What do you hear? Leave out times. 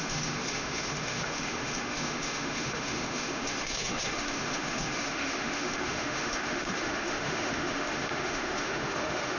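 Kinetico brass-wire kinetic clock's mechanism running: light, irregular clicks and ticks from its gears and moving figures.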